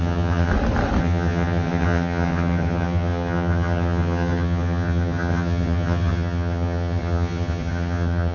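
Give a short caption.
City-centre street ambience: a steady low rumble of traffic with the general noise of the street.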